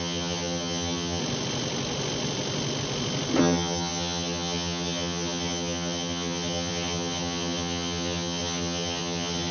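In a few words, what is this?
paper rewinder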